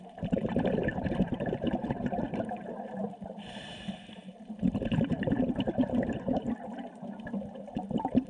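A scuba diver breathing through a regulator underwater: a long bubbling rush of exhaled air, a short hissing inhale about three and a half seconds in, then another long bubbling exhale.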